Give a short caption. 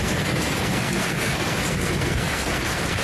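Heavy rain pouring down in a loud, steady hiss, mixed with muddy runoff water rushing along a channel.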